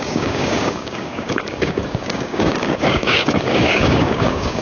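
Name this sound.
footsteps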